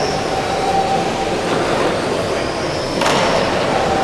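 Several GT12-class 1/12-scale electric RC cars running laps on a carpet track: a steady whine of motors over tyre noise, with a sharp knock about three seconds in.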